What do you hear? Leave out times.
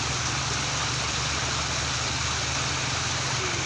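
Shallow stream water running steadily over stones and ground, a continuous hiss.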